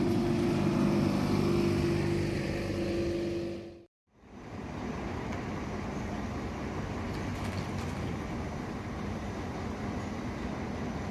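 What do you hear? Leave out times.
Old two-axle Carris tram approaching with a steady hum.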